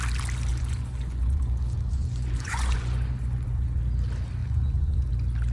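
Small, gentle sea waves washing onto a pebble beach: a soft hiss of water over stones about every three seconds, three times, over a steady low rumble.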